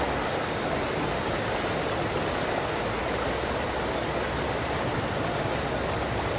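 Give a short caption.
Brown floodwater rushing and churning over a paved road in a steady, unbroken wash of flowing-water noise.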